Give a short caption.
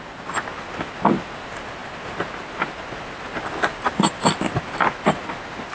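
Light, scattered clicks and taps of a two-stroke reed valve block being handled by hand, its thin reed petals taken off with a small tool.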